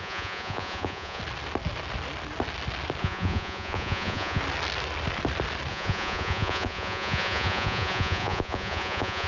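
Fireworks going off: a continuous crackling hiss with many sharp bangs and pops at irregular intervals, the crackle growing denser after the middle.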